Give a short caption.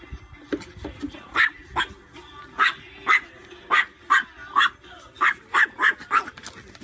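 A dog barking over and over.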